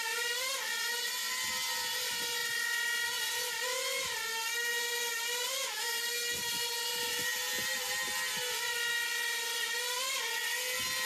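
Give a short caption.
Coaxial copter's counter-rotating propellers and motors hovering with a steady whine.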